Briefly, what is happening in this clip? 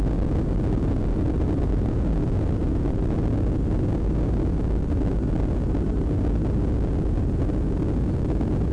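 Boeing 757 jet engines at takeoff power, heard inside the cabin over the wing during the takeoff roll.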